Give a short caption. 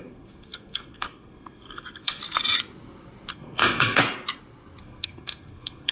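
Small plastic quartz alarm clock being handled, with its AAA battery fitted.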